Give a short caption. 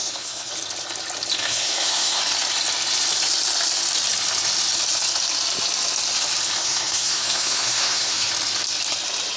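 Chicken satay skewers sizzling in hot oil in a frying pan as more are laid in by hand.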